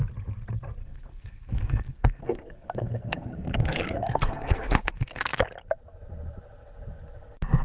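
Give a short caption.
Water gurgling and sloshing around an underwater camera held below the surface, with a constant low rumble, repeated sharp knocks and two louder rushes of churning water.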